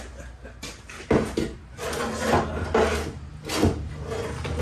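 Big pry bar scraping and knocking as it is levered at the work, with three sharper knocks about a second and a half, three and four seconds in.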